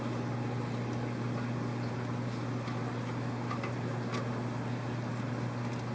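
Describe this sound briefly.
Steady low hum and hiss of a fish room's running aquarium pumps and aeration, with a few faint clicks of plastic bags and containers being handled.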